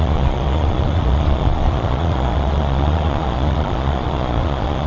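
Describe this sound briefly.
A Boeing 777's twin jet engines at takeoff power during its takeoff roll.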